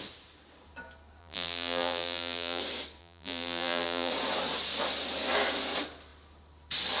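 Compressed-air paint spray gun spraying water-based paint in three long hissing passes, each about one and a half to two and a half seconds, with short silent gaps where the trigger is released.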